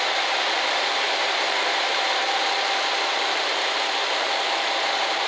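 JR Shikoku N2000 series diesel railcar idling at the platform: a steady, unchanging engine drone with a faint constant tone.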